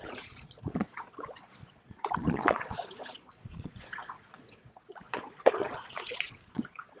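Kayak paddle blades dipping and pulling through lake water, making irregular splashes, drips and sloshes.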